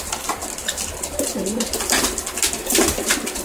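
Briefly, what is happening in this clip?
Racing pigeons bathing in a shallow tub of water.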